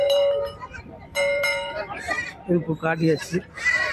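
Goat kids bleating: two steady, high calls in the first two seconds, then shorter wavering ones.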